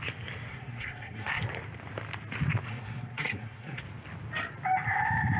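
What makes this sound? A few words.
rooster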